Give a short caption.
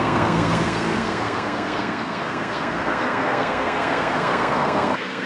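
A motor vehicle passing close by.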